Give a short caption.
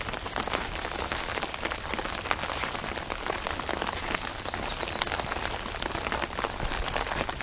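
Rain pattering steadily on an umbrella, a dense spray of small drop taps.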